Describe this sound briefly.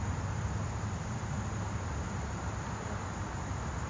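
Steady outdoor ambience: insects trilling continuously at a high pitch over a low, steady rumble.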